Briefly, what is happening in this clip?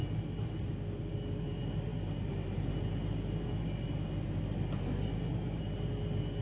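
Log truck's diesel engine running steadily to power its knuckleboom log loader, with a hydraulic whine that comes and goes as the crane swings and grips.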